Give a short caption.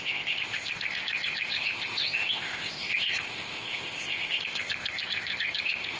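Birds chirping and singing.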